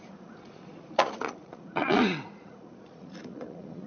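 A sharp click about a second in, then a short cough whose voice falls in pitch.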